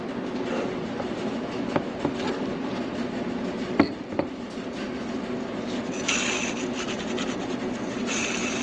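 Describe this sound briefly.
Aerosol can of Tri-Flow lubricant hissing in short bursts as it is sprayed into go-kart axle bearings.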